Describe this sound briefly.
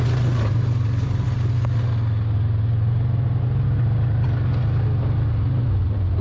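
John Deere Gator utility vehicle's engine running steadily as it is driven, heard loud from the driver's seat.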